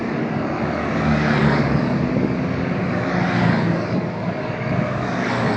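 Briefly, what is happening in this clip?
Police motorcycles of a motorcade escort riding past on a city street, their engines running steadily.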